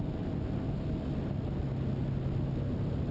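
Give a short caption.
Engine and propeller of a 60%-scale RC Piper Cub running steadily in flight, heard up close from a camera mounted on the fuselage, with wind rushing over the microphone.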